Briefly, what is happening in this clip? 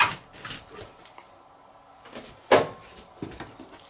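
Kitchen knife scraping along as it cuts the skin from a yellowtail fillet on a plastic cutting board.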